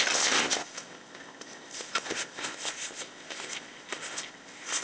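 Foil booster-pack wrapper crinkling for about a second as the trading cards are pulled out of it, then faint soft slides and ticks of the cards being handled and flicked through one by one.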